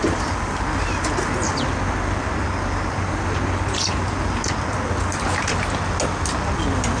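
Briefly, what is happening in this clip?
Steady low wind rumble on the microphone.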